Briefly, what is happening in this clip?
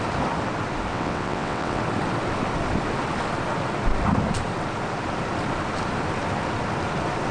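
Steady rushing of river water flowing over rocks in the shallows.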